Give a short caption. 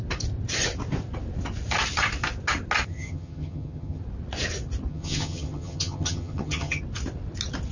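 Close-up eating sounds: chewing and lip smacking on mouthfuls of webfoot octopus fried rice, with scattered clicks and scrapes of a wooden spatula on the pot.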